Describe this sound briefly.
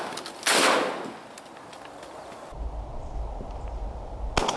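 Winchester SX3 semi-automatic shotgun firing three shots in quick succession, each trailing off with an echo.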